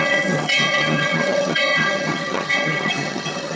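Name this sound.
steam locomotive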